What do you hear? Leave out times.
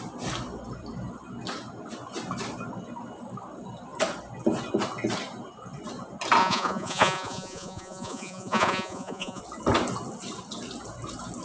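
Kitchen tap running into a sink while a cloth is scrubbed and rinsed under it by hand, with irregular splashes and knocks.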